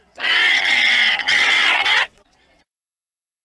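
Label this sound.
alpaca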